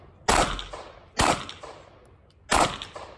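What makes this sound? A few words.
pistol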